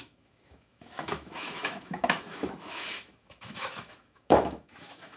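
Cardboard box and foam packing scraping and rustling as a 48-port rack switch is slid out of its packaging, then a single thump about four and a half seconds in.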